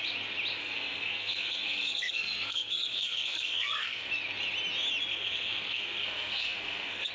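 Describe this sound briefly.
Ospreys at the nest chirping while an adult feeds fish to its chicks: a continuous stream of rapid, high chirps, typical of chicks begging for food.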